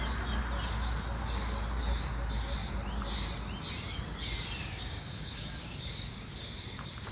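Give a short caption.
Outdoor evening ambience of birds calling: many short, sharply falling high chirps.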